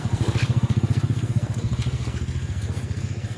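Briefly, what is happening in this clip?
Small motorcycle engine running at low revs with an even, fast pulse.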